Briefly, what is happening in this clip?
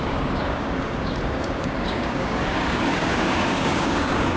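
Street traffic.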